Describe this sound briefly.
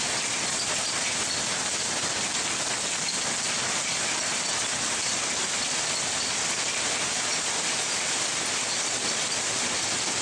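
Heavy rain pouring down in a violent storm, a dense steady hiss.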